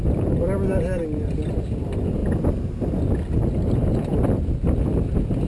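Steady wind noise on the microphone over the rush of water along the hull of a Tayana sailboat under sail. A brief voice sounds about half a second in.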